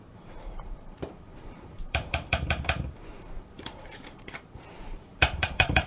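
Metal measuring spoons on a ring clicking and clinking as a spice is measured out: two runs of quick clicks, one about one and a half seconds in and one near the end.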